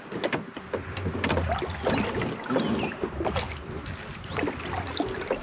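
Canoe paddling: paddle strokes swishing and dripping water, with scattered small clicks and knocks.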